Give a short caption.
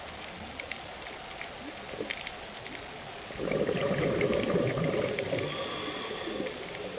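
Underwater camera audio.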